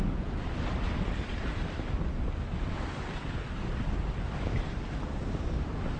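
Wind buffeting the microphone and water rushing along the hull of a sailboat under way under sail, a steady noise heaviest in the low end.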